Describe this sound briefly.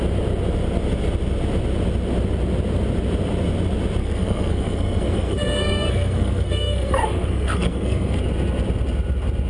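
Cabin sound of a Cessna 152's Lycoming four-cylinder engine and propeller running at low power, with airflow noise, on approach and landing.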